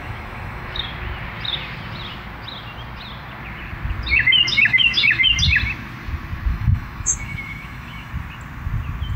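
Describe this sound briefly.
Wild birds singing in woodland.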